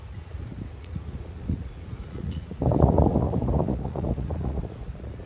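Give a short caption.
Insects chirping outdoors.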